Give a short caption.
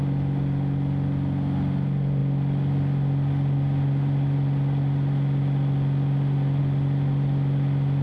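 Single-engine aerobatic propeller plane's engine and propeller running at full power through the takeoff roll and climb. It makes a loud, steady drone with a strong low hum.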